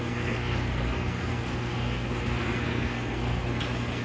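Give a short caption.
Steady electric hum under a constant rush of moving water from aquarium pumps and filtration, unchanging throughout.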